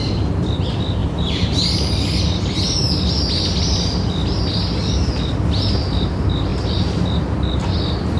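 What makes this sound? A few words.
birds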